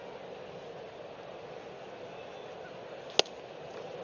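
Steady murmur of a ballpark crowd, with a single sharp pop about three and a half seconds in as a fastball smacks into the catcher's mitt on a swinging miss.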